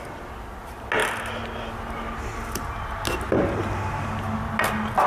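Metal parts clinking and knocking as a brake caliper bracket and its slide pins are handled and set down on a steel workbench, with sharp knocks about one, three and four and a half seconds in. A steady hiss starts near the end.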